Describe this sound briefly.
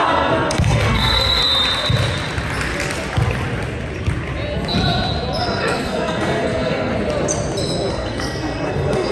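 Volleyball thudding on hands and the hardwood gym floor, each hit echoing in the large hall, with players shouting during a rally.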